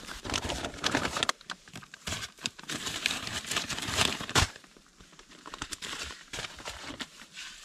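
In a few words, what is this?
snow scraping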